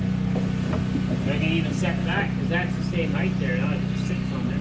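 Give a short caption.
Flat fieldstones being shifted and set down on a plywood subfloor.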